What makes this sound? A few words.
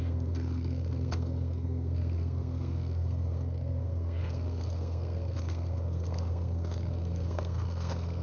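footsteps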